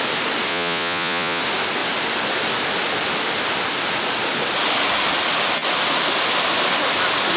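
Waterfall pouring into its plunge pool: a dense, steady rush of falling water. It steps up a little louder about four and a half seconds in, with a momentary dropout a second later.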